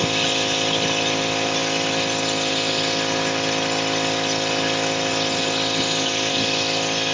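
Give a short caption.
Pressure washer running steadily, a constant machine hum under the high hiss of the water jet spraying the driveway.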